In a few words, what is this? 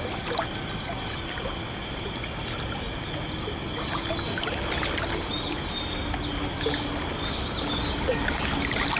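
insects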